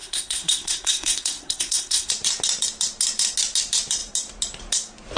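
Two metal spoons played as a rhythm instrument, rattled back and forth between the knee and the palm held above them, giving a fast, even run of bright clicks, about five or six a second. The playing stops shortly before the end.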